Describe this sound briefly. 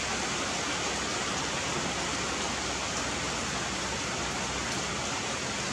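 Steady heavy rain falling on leaves and branches, an even hiss that holds throughout.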